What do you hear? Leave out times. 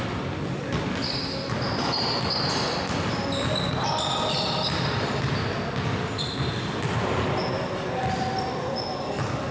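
Pickup basketball in a large gym: a basketball dribbling on the hardwood floor, sneakers squeaking in short high chirps, and players calling out now and then.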